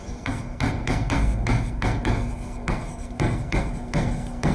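Chalk writing on a blackboard: a run of short, sharp taps and scrapes, about two or three a second, as a phrase is written out.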